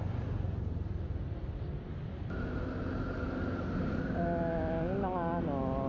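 Honda Click 125i scooter's single-cylinder engine running while riding, with road and wind noise. In the last two seconds a pitched sound with several tones wavers up and down over it.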